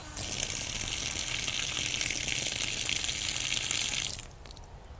Sound effects > Objects / House appliances
Hose being turned on with hum from the pressure.